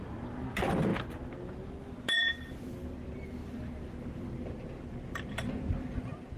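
Steel floor jack being handled while the car is let down onto a jack stand: a short clatter about a second in, then a sharp metallic clink that rings briefly, and a few faint clicks later, over a steady low hum.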